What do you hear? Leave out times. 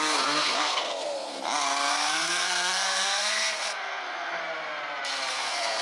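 MCD Evo3 Ultimate RC buggy's 30.5cc reed-case two-stroke engine, loud and revving up and down over and over as the buggy accelerates and backs off. It is running far too rich, as its owner says, but still pulls hard.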